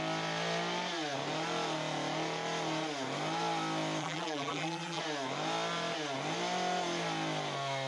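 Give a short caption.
Chainsaw running at high revs while carving wood, its engine pitch dipping and recovering again and again as the chain bites into the wood and comes free.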